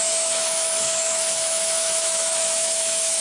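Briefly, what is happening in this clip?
Vacuum cleaner switched on.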